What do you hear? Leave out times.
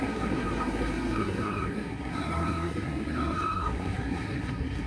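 JCB 3CX backhoe loader's diesel engine running and revving as it manoeuvres.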